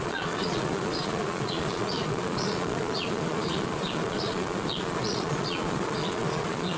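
Honeybees humming steadily around an open hive as a brood frame crowded with bees is lifted out.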